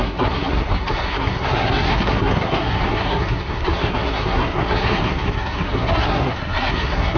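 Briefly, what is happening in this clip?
Scale RC side-by-side driving along a dirt trail, heard from a camera riding inside its cab: a steady mid-pitched whine over continuous running noise, with frequent short knocks and rattles from the bumps.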